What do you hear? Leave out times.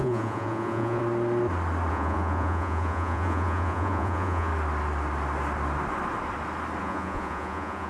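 Mercedes-AMG GLC 43's 3.0-litre twin-turbo V6 running under way at steady revs, with road and wind noise.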